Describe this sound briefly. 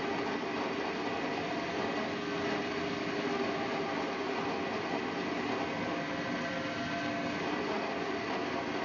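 An angle grinder cutting into a steel knife blank.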